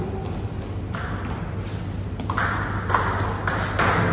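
Table tennis rally: the celluloid-type ball ticking sharply off the bats and the table, starting about a second in and coming more quickly, roughly every half second, toward the end.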